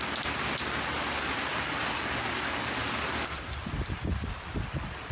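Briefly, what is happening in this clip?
Steady rain, with water dripping off a canvas boat awning, giving an even hiss.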